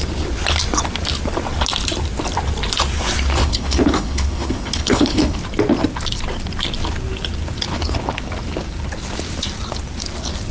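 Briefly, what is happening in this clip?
Close-miked eating sounds of two people eating rice and curry with their hands: steady chewing with many small crunches and clicks.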